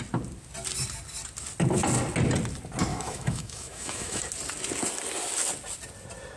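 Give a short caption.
Intermittent metal knocks and clinks of a car's front suspension being worked on by hand, as the new steering knuckle is manoeuvred onto the strut to line up its bolt holes.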